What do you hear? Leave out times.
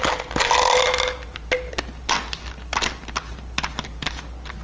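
Hands rustling, crinkling and tearing a soft material at close range, in irregular bursts with many small clicks.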